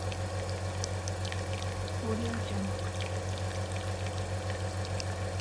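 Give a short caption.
Professional espresso machine's pump running with a steady low hum while liquid trickles, with faint crackling ticks over it.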